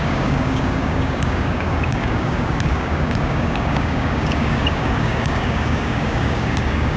Huanhe S. Rd., Sanchong Dist., New Taipei City - Basketball
Basketball, Traffic Sound
Zoom H4n +Rode NT4
New Taipei City, Taiwan, 13 February 2012